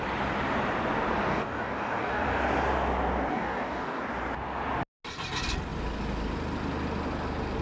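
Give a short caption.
Diesel engines of single-deck buses running as the buses manoeuvre slowly in and out of a bus depot, with a steady engine hum under general yard noise.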